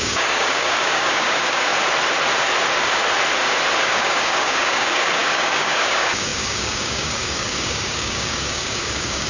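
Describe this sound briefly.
Heavy rain pouring down, a steady dense hiss.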